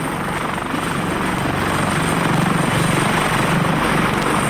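Coast Guard helicopter running with its rotor turning: steady rotor and engine noise with a fast low beat, growing a little louder about halfway through.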